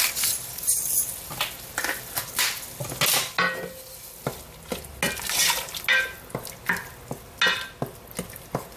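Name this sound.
stirring pot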